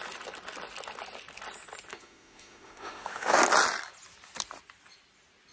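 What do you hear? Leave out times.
Crinkling and rustling of a plastic stand-up pouch being handled and opened.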